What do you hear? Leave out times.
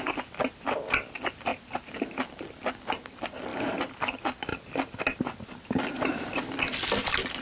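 Close-miked chewing of a piece of steak: wet smacking and clicking mouth sounds.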